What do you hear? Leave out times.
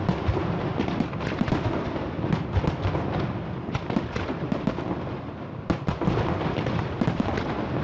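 Aerial fireworks display: a rapid barrage of shell bursts.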